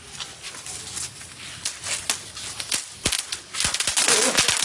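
A packet of small firecrackers: the lit fuse fizzes faintly with a few stray crackles, then about three seconds in the packet goes off in a fast, irregular string of sharp bangs and pops.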